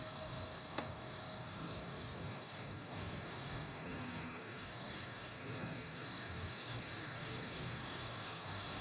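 Electric hydraulic pump of a radio-controlled Kabolite excavator whining steadily at a high pitch, swelling louder several times as the boom and bucket are worked.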